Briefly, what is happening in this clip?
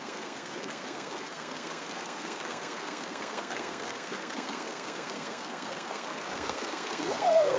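Creek water rushing over rocks in small rapids, a steady rush.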